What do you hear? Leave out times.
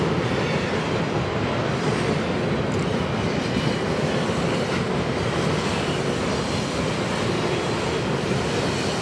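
Loaded coal hopper cars of a long freight train rolling steadily across a steel arch bridge. The wheels and cars make a continuous, even rumble with clatter, unchanging throughout.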